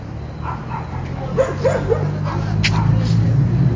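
A child's voice right up at the microphone: a few short squeaky sounds, then laughter near the end, over the rubbing and clicks of the phone being handled.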